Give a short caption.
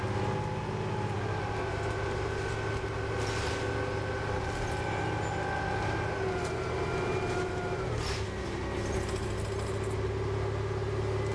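Cummins ISL9 diesel engine of a New Flyer D60LFR articulated bus, heard from inside the cabin. It idles with a steady hum while the bus stands.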